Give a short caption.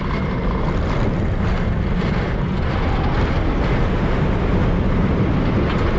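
Steel Curtain roller coaster recorded from the ride: a steady, loud rumble of the coaster train running on its track.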